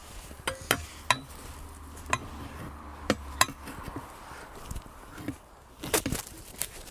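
Steel bar of a Sealey TC960 manual tyre changer clanking against the changer's centre post and the steel wheel rim as the bead of a new tyre is levered on: irregular sharp metal knocks, a few seconds apart, over a low rumble.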